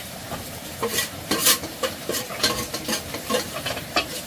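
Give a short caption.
Food frying in a pan with a steady sizzle, while a utensil stirs it and clinks and scrapes against the pan in scattered bursts.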